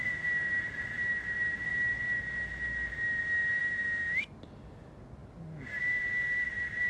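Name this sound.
whistling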